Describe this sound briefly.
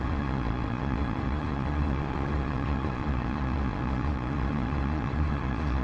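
Inside the cabin of a 2002 Gillig Advantage transit bus: its six-cylinder Cummins ISC diesel engine and drivetrain running steadily with a constant low drone.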